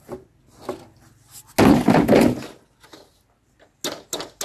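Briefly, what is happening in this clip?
Bamboo poles knocking and clacking together as they are lifted and worked by hand: irregular sharp knocks throughout.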